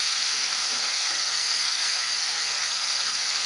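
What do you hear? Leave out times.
Spice paste sizzling as it fries in hot oil in a metal karahi, stirred with a spoon.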